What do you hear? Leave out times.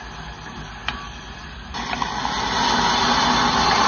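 Radish and minced meat sizzling faintly in a hot earthenware pot as they are stirred with a wooden spoon, with one click.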